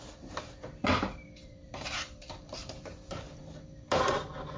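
Domestic sewing machine working slowly through thick, layered fabric: a few irregular clunks and fabric rustles over a faint steady hum, the strongest clunks about a second in and again near the end.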